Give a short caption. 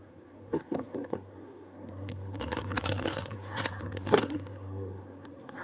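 A plastic snack bag of pretzel rods being handled and crinkled.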